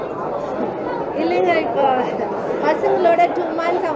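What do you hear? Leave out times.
People talking over one another: overlapping chatter of several voices.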